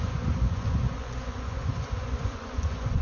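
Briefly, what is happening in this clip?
A mass of honeybees humming steadily as a package of bees is shaken out into a hive.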